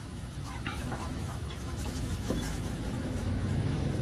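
A low steady rumble with faint scattered clicks and cloth rustling as a rag is pressed and wrapped around an air-conditioning condenser's brass service valve and copper refrigerant line.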